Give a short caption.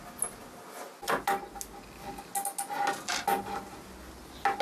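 A screwdriver working small screws out of a brass lid stay, with scattered light metallic clicks and clinks as the screws and the brass stay are handled and set down on the wooden desk, in three short clusters.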